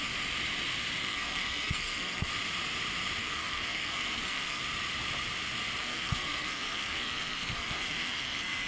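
Steady rush of a waterfall pouring into a pool, with a few brief low knocks, about four in all.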